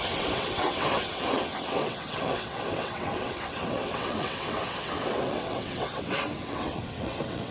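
High-pressure washer lance spraying a jet of water onto a combine harvester's engine and metal panels, washing off caked dust: a steady hiss of water spattering on metal.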